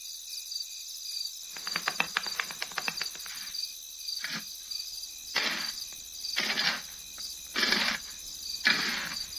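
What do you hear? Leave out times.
Crickets chirping in a steady pulsing trill.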